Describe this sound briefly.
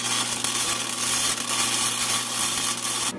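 Electric arc welder laying a bead on a thin steel car-body brace.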